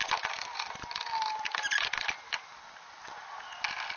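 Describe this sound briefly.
Sharp metallic knocks and clinks in a few short clusters: a hammer striking a hand impact driver set in a stuck screw of a cast iron clock case, working the screw loose.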